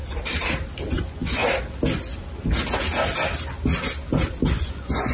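Felt-tip marker writing large letters on paper: a quick series of short, separate scratchy strokes, about two or three a second.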